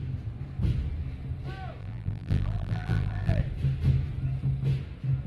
Beitou District, Taipei - Traditional temple festivals
Traditional temple festivals, Firework, Binaural recordings, Sony PCM D50 + Soundman OKM II
Beitou District, Taipei City, Taiwan, 20 October 2013